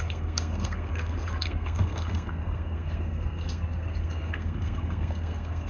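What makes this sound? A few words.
dog chewing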